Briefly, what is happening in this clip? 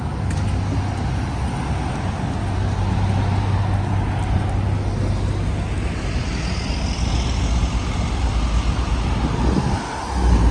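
City road traffic: a steady low engine hum with vehicles passing by.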